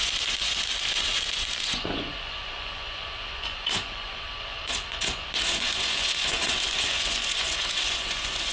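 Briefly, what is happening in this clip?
Stick-welding arc from a Pocweld MMA 200 mini inverter, set to 160 A with a 3 mm electrode, crackling and hissing steadily.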